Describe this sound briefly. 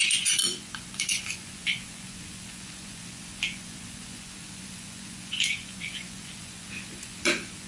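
Light metallic clicks and taps from a Bridgeport milling head's quill feed mechanism as it is worked by hand to test the feed trip after adjusting its screw.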